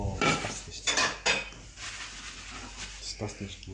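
A ceramic dish clattering against a stainless-steel counter: one sharp clink about half a second in, then a few lighter knocks.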